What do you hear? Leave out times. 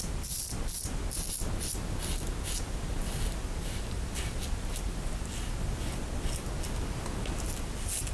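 Yunost safety razor scraping through lathered stubble in runs of short, crisp strokes.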